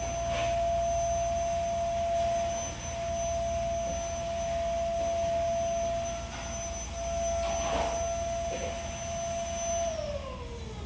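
A faint steady whine that slides down in pitch and fades about nine and a half seconds in, over a low hum, with a few soft rustles of yarn and crochet hook being handled.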